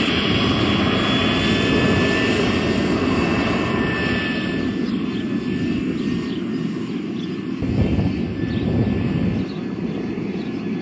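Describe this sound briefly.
Model jet turbine driving an RC Hughes 500E scale helicopter in flight: a steady high whine over rotor and exhaust noise, growing quieter and louder again as the helicopter moves about.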